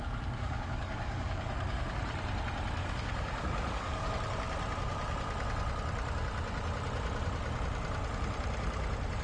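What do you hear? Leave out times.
Massey Ferguson tractor engine running steadily under load while pulling a mounted plough through stubble.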